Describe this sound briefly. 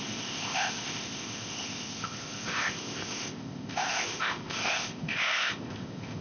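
Aerosol spray-bottle sprayer applying DuraCoat gun finish.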